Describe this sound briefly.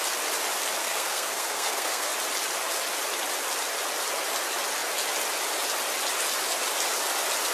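A steady, even hiss like rain falling on a surface, with no distinct drops or tones standing out.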